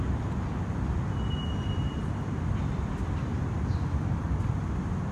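Steady low rumble of city traffic. Two thin, steady high notes sound over it: one fading out just after the start, the other about one and a half seconds in.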